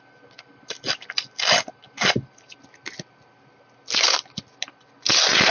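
A Panini sticker packet's shiny wrapper crinkling in the fingers in short bursts, then torn open, with a longer, louder rip near the end.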